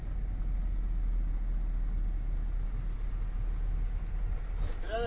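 Steady low rumble of a minibus on the move, its engine and road noise heard from inside the cabin. A voice starts speaking near the end.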